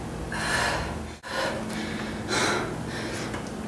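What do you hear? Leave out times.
A woman breathing hard.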